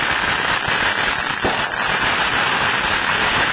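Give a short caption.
Ground fountain firework spraying sparks with a loud, steady hiss.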